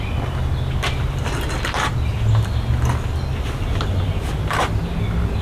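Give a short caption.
A low engine hum that swells and fades, with a few sharp clicks and knocks over it.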